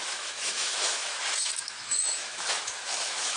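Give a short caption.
Crinkly rustling of the Lanshan 1 ultralight tent's thin fabric as it is unrolled from its stuff sack and smoothed out by hand.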